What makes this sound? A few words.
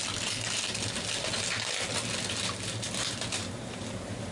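card pack wrapper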